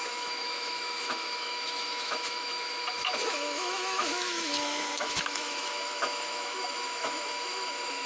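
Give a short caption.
A steady electrical whine made of several high tones over a faint hiss, with scattered faint clicks. It starts and stops abruptly.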